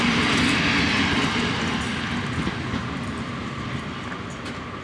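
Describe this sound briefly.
Regional electric train running past and fading away.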